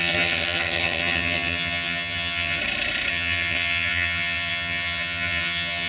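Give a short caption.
A car rolls slowly over a railway level crossing.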